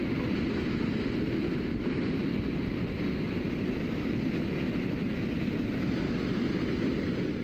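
Whitewater pouring over a rocky drop: a steady, low rush of water that fades out at the very end.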